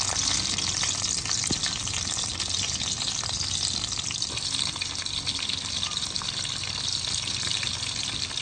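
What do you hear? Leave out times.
Beef-stuffed eggplant rolls frying in a pan of hot oil, a steady sizzle.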